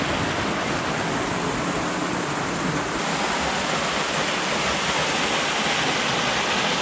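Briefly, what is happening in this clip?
Small stream and waterfall rushing over rocks: a steady, even rush of water.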